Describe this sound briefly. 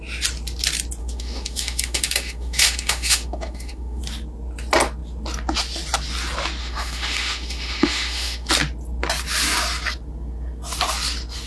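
Sheets of paper rustling and crackling in short, irregular strokes as they are handled and shuffled.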